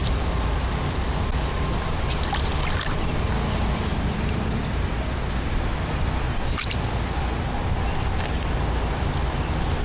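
A cast net splashing down onto the water right at the start, the loudest sound here. Then a steady low rumble with a few faint ticks as the net's rope is hauled back in.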